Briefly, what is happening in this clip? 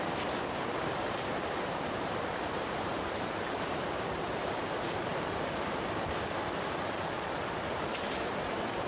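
Heavy downpour beating on a fabric pop-up canopy and splashing on the wet street: a steady, dense hiss with scattered sharper drop hits.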